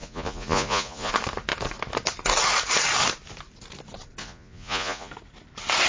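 A brown kraft paper envelope being handled and torn open: a run of crinkling and rustling paper, with one longer, louder tear about two seconds in.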